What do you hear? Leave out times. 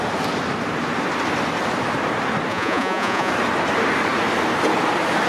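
Steady noise of freeway traffic passing close by.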